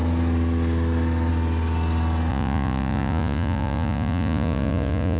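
Light aircraft's air-cooled piston engine idling steadily on the ground, its propeller turning, at an even pitch.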